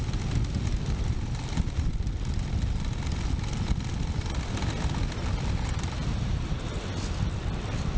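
Steady rush and buffeting of airflow over the microphone of an onboard camera on an RC glider gliding down to land.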